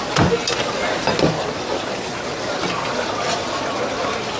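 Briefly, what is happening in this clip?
Large kitchen knife chopping through the shell and legs of a steamed red king crab onto a plastic cutting board.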